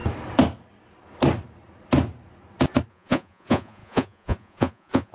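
Hammer striking a steel punch held on the end of a DC cooler motor's armature shaft: about ten sharp metallic taps, spaced out at first and coming faster in the second half. The punch marks are meant to make the shaft jam in the seized bearing so that the bearing can be knocked out.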